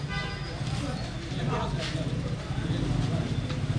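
Street sound: people talking around the camera over a steady low rumble of road traffic, with a brief flat-pitched tone about half a second in.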